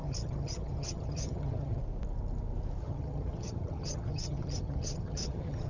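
Spinning rod and line snapped upward in quick jerks to work an egi squid jig: two runs of about six sharp swishes, about three a second, with a single one near the end. A steady low rumble runs under them.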